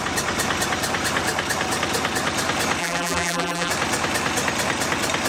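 Deutz BF12L413F air-cooled twin-turbo V12 diesel running steadily, with an even rapid clatter of about seven or eight beats a second. The owner says this engine has a knock somewhere near the front.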